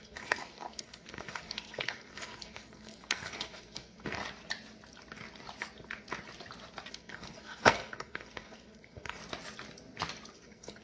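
Hands kneading sauce-coated chicken wings in a plastic bowl: soft, irregular wet squelches and smacks, with one sharper smack about seven and a half seconds in.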